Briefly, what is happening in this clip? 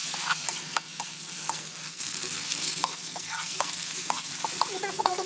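Onions and ginger-garlic-chili paste sizzling in hot mustard oil in a metal kadhai. A metal spatula stirs them with frequent clicks and scrapes against the pan.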